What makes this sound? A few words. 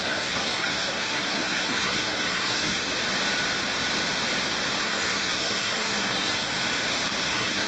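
waterfall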